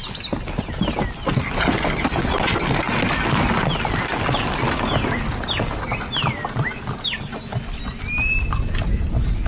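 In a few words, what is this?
horse hooves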